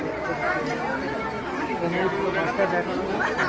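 Crowd chatter: several people close by talking over one another at once.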